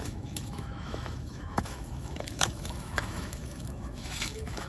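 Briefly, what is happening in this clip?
Hand trowel scraping and digging through loose soil and twigs, with a few sharp clicks among the crunching and a steady low rumble underneath.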